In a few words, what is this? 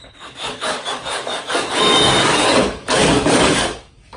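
cordless drill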